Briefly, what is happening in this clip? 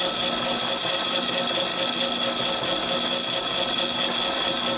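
Milling machine slitting saw cutting a slot into a metal bar: a steady cutting whine made of several held tones over the machine's running noise, unchanged throughout.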